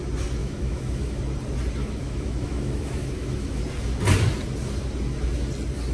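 Steady low rumble of restaurant dining-room background noise, with one brief thump about three and a half seconds in.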